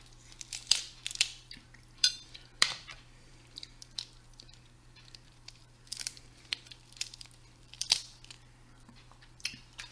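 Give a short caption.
Snow crab legs being cracked and pulled apart by hand close to the microphone: scattered sharp cracks and snaps of shell, over a steady low hum.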